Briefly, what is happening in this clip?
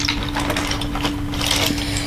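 Metal kitchenware clattering and clinking in quick irregular strokes, over a steady low hum.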